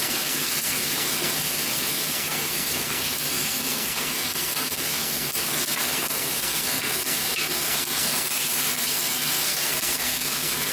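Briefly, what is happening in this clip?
Meat and kimchi sizzling steadily on a hot Korean barbecue grill, with a few faint pops and ticks. The heat is high enough that the kimchi is starting to burn.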